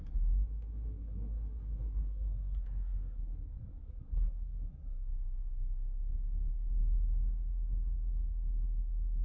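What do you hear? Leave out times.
Scania S460's six-cylinder diesel engine running at low speed while the truck moves slowly, heard inside the cab as a deep, steady rumble. A few short thumps break through it.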